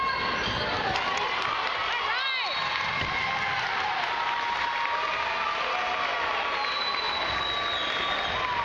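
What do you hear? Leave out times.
Basketball being dribbled and bouncing on a hardwood gym floor during live play, over steady chatter and calls from the crowd. A few short high squeaks cut through.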